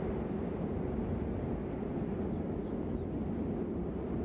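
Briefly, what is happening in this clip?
Steady low rumble of a stormy sea.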